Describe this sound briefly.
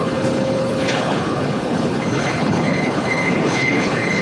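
CTA 7000 Series 'L' rail car running along the track.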